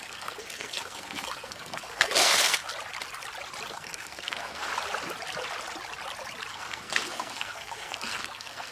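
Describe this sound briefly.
Creek water running steadily through a bazooka gold sluice, with a few brief sharper sounds as cobble and gravel are worked into it.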